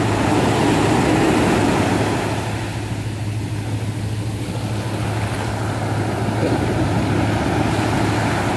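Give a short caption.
Small ocean waves breaking and washing up a sandy beach.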